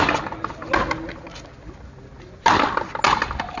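Frontenis rally: four sharp cracks of the rubber ball struck by strung rackets and smacking off the fronton wall, coming in two pairs less than a second apart, with a pause of under two seconds between the pairs.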